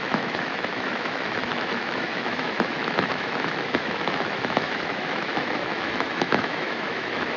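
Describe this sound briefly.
Steady rain falling, with scattered sharper drops tapping on an umbrella overhead.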